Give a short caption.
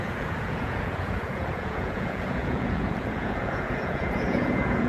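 Jet engines of a twin-engine airliner climbing out after takeoff, passing nearly overhead: a steady noise that grows louder throughout.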